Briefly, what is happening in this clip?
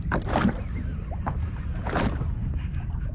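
Water splashing and slapping against the hull of a Sea-Doo jet ski in a series of short splashes.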